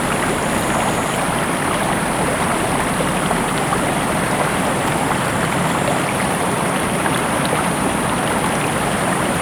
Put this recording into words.
Streams of sound, Very hot weather, Zoom H2n MS+XY